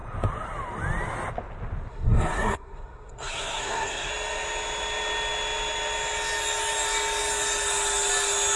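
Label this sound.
drill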